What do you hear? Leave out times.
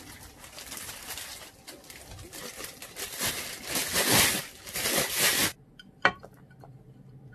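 Thin plastic disposable gloves crinkling and rustling as hands tear cooked chicken apart, with many small clicks.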